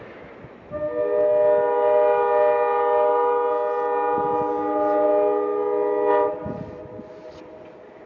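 Locomotive horn of an Alco RS11 diesel sounding one long multi-note chord for about five and a half seconds, starting about a second in, over the low rumble of the train moving off.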